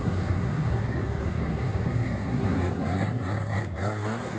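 Monster truck engine running loudly as the truck drives across the dirt arena, revving up with a rising pitch about halfway through.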